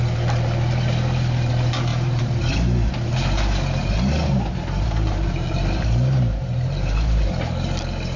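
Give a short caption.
Jeep Cherokee XJ engine idling steadily.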